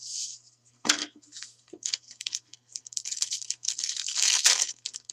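Foil wrapper of an SPX hockey card pack being torn open and crinkled by hand. Short crackles come at first, then a dense, loud stretch of crinkling in the last couple of seconds.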